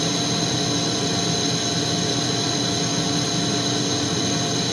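Propane-oxygen glassworking torch burning with a steady, even hiss, with a few faint steady tones underneath.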